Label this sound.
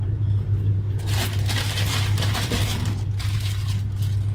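plastic bag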